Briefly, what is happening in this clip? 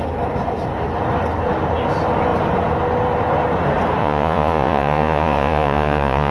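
Leyland Titan PD2 double-decker's diesel engine running under way, heard on board, with a steady rumble and road noise.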